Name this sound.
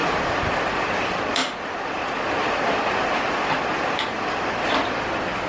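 lathe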